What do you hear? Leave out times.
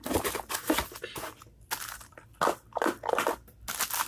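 Paper and cardboard being handled: an instruction sheet and a cardboard box crinkling and rustling, with irregular knocks and taps as things are moved about in the box.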